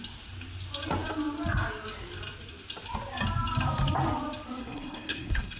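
Wet raw chicken pieces being set down one after another into a plastic basket, with several soft wet thuds and liquid dripping and splashing.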